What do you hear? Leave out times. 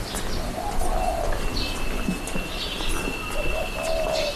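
Doves cooing.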